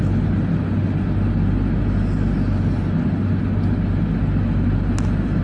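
Steady low hum with a faint hiss of background noise, and a single small click about five seconds in.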